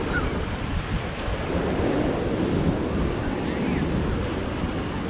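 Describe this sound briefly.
Ocean surf washing onto the beach, with wind buffeting the microphone in uneven low gusts.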